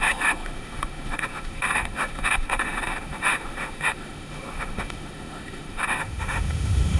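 A series of short, irregular scraping and rubbing sounds close to the microphone. Near the end a low rumble sets in.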